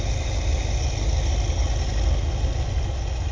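Ford 302 small-block V8 idling steadily on an Edelbrock 600 cfm four-barrel carburetor while an idle mixture screw is turned in toward its seat, leaning the idle. The engine is running cold-blooded, with a clog suspected on one side of the carb.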